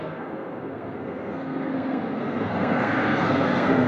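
Audi R18 e-tron quattro Le Mans prototype approaching, its V6 turbodiesel giving a jet-like whoosh and whine that grows steadily louder.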